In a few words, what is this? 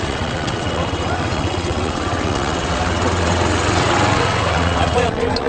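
engine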